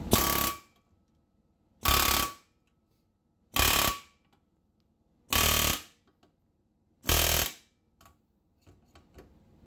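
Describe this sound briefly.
Pneumatic air hammer hammering a chisel tip against a bushing in a control arm clamped in a vise, driving the bushing out.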